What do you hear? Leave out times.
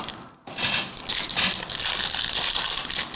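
Plastic wrapping and a foil trading-card pack crinkling and tearing in hands as a Topps Museum Collection box and pack are opened.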